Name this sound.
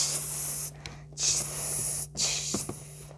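breath hiss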